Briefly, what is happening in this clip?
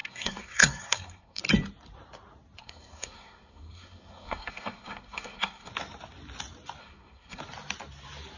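Sheets of paper being handled and folded: intermittent rustling and creasing with a few sharp clicks and knocks.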